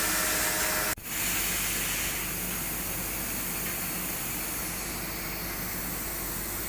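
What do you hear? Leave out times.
Handheld electric pressure washer spraying water onto an air conditioner's indoor unit: a steady hissing spray with the machine running.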